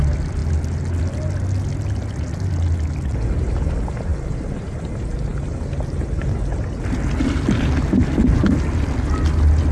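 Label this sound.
chicken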